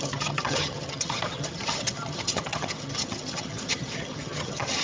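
Basketball bouncing on an asphalt court as it is dribbled: sharp knocks about every two-thirds of a second for the first three seconds, then one more loud bounce near the end.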